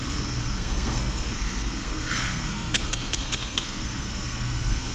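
A quick run of about five light clicks about three seconds in, as the rotary hammer's armature is handled and turned in the hand, over a steady background hiss.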